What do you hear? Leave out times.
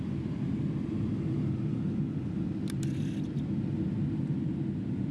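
Steady cabin noise inside a Boeing 777-300ER in flight: an even, low rumble of the engines and the airflow over the fuselage.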